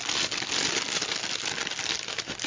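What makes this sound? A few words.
plastic bag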